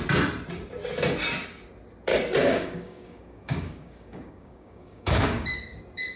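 A covered cooking dish knocks and scrapes as it is pushed into an over-the-range microwave, then the microwave door is slammed shut about four and a half seconds in. A few short high keypad beeps follow as the cook time is set.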